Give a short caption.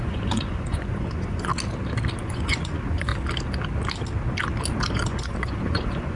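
Bubble gum being chewed quietly and close to the microphone: soft, irregular wet clicks and smacks of the mouth.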